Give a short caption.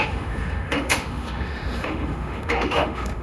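Plastic grille and headlight trim being pushed and snapped into place on a pickup truck's front end: scattered light clicks and knocks.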